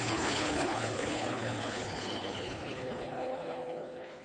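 GT race car engines running at speed on the circuit, their pitch gliding as the cars change gears and pass. The sound fades out near the end.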